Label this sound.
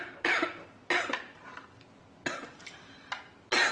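cough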